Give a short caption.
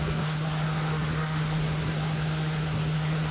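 Russian Imperial Stout poured from a glass bottle into a stemmed glass: a faint, quiet pour under a steady low hum.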